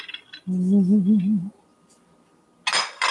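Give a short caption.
Glass bowls and dishes clinking and knocking on a kitchen counter as they are moved around, in several short clatters.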